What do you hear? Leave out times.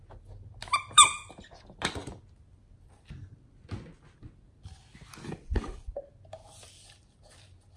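Hollow plastic squeeze toys being squeezed in the hand.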